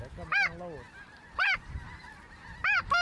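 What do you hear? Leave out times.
A large flock of snow geese calling overhead.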